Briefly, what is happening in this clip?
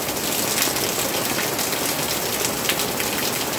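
Steady rain falling, a dense, even patter of countless drops.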